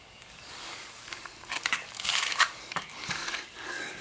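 Rustling and crackling handling noise from moving around close to the microphone in grass and dry leaves, with a few sharp clicks, louder in the second half.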